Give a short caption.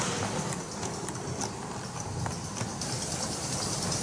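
Two Aster BR 86 live-steam Gauge 1 locomotives running double-headed with a goods train: steady steam hiss with the rumble of the wagons' wheels on the track.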